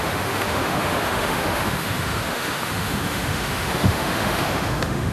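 Floodwater rushing and splashing steadily as a vehicle ploughs through a flooded road, its wake churning along the vehicle's side.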